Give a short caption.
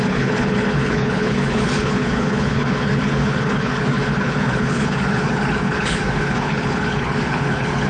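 Aquarium filter running: a steady motor hum with water trickling, and a few faint ticks.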